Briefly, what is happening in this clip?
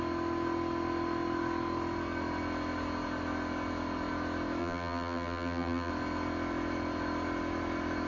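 RIDGID 6-gallon oil-free pancake air compressor running steadily, supplying air down a hookah hose to a diver's third-lung regulator.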